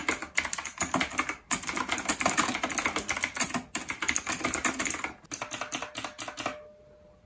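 Fast typing on a Knewkey typewriter-style mechanical keyboard with round keycaps: a dense clatter of key clicks with a few brief pauses, stopping about a second before the end.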